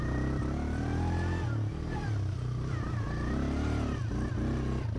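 Arctic Cat ATV engine running as the four-wheeler is ridden, its pitch rising and falling with the throttle and easing off briefly a couple of times near the end.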